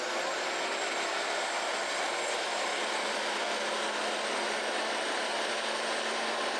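Diesel engine of a Jeep Wrangler Rubicon pulling steadily through slushy mud. Its pitch rises in the first second, then holds, over a steady rushing noise.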